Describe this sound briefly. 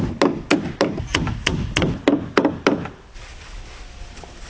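Hammer driving nails into a wooden trim board.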